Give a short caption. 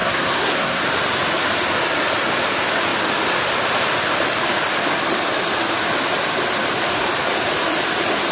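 Water spilling over a stone masonry step of a dam wall and splashing onto the rock below.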